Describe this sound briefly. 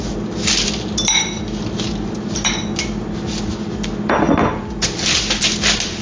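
A metal fork clinking and scraping against a ceramic mixing bowl, knocking sticky dough out with a few ringing clicks.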